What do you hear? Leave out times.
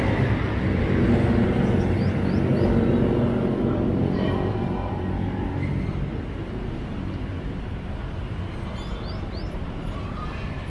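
Low rumble of city traffic from a nearby road.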